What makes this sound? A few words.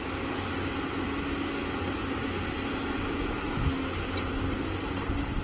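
excavator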